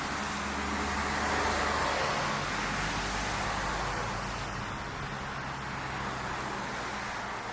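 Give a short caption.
Street traffic.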